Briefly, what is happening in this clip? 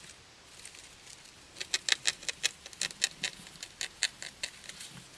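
Gerbils gnawing cardboard with their teeth.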